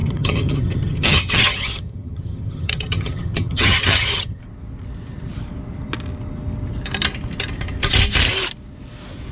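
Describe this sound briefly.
Screws being taken out of a fan motor mount.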